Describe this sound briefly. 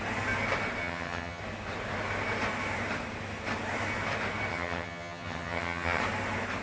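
OCE Arizona 350 XT flatbed UV printer printing.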